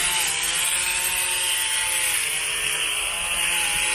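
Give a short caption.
An engine running steadily, with a hum that wavers slightly in pitch over a low rumble.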